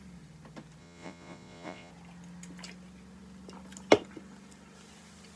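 Small clicks and swallowing sounds of a man drinking from an aluminium drink can, over a steady low hum. About four seconds in there is one sharp knock as the can is brought down.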